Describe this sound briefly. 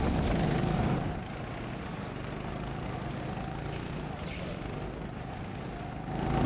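Go-kart running at speed.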